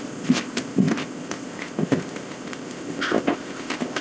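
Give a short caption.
Amazon parrot's claws tapping and scratching on a wooden tabletop as it walks, in scattered light clicks.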